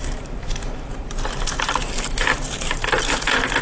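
Plastic clicks, rattles and crinkling from a Scotch tape glider (adhesive tape gun) being handled with its cover open while the tape on its reels is fixed. The clicking is sparse at first and grows busier in the second half.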